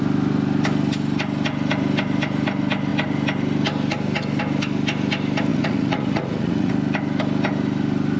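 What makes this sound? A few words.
chipping hammer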